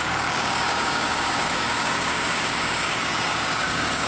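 Diesel tractor engines running steadily, a low even drone with no change in pace.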